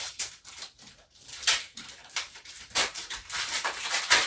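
Pokémon trading cards being handled on a tabletop: an irregular run of short rustles and flicks as cards are slid and laid down, a few of them louder.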